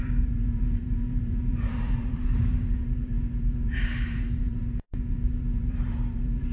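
A woman's audible breaths, one about every two seconds, as she recovers and catches her breath after exercise, over a steady low hum.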